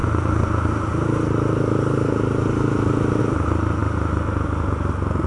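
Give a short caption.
Honda CB300's single-cylinder engine running under way at low town speed, its note shifting up and down several times as the throttle and gears change.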